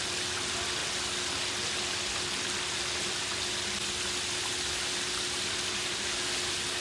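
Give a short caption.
Oil sizzling steadily in a commercial deep fryer as battered pork ribs fry, over a steady low hum.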